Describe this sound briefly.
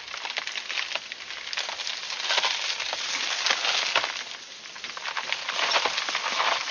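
Lady finger banana plant's trunk (pseudostem) splitting and tearing after being sliced, as it bends over and comes down.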